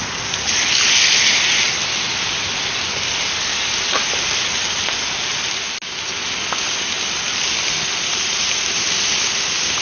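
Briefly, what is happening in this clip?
Sausages sizzling steadily in a frying pan over a wood campfire.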